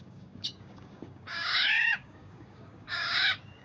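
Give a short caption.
Black-naped oriole (kepodang) calling in repeated bouts.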